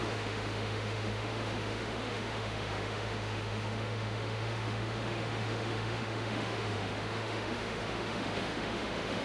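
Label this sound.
engine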